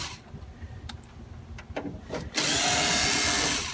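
Cordless electric screwdriver backing out the screws of a copier's rear cover: a run that stops just after the start, then another of about a second and a half from about two and a half seconds in, its motor whine rising as it spins up. A few light clicks fall between the runs.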